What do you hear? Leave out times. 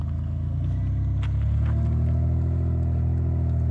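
Toyota 4Runner's engine revving under heavy load as the truck crawls up a rock ledge.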